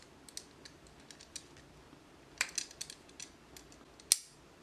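Small metal clicks and taps as a SmallRig aluminum GoPro cage is handled and a microphone adapter holder is fitted to its side, with a cluster of clicks a little past halfway and one sharp click near the end.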